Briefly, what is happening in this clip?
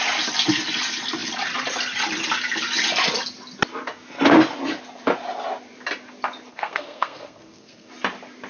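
Water poured from a jug into a glass tank, splashing onto white fleece laid over the tank floor.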